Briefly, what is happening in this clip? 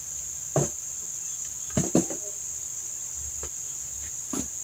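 Scattered faint clicks and knocks of a Killer Instinct Boss 405 crossbow being handled and set up.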